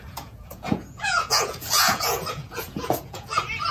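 Two red foxes squabbling through a wire fence: a string of short, shrill yips and squeals in several bursts, the strongest about one and two seconds in. The calls are a hostile exchange between foxes that do not get along.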